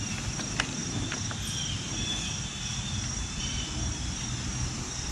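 Steady high insect trill over faint outdoor background, with a couple of soft clicks of the metal file guide being set against the saw chain about half a second in.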